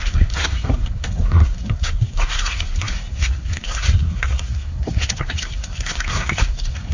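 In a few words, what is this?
water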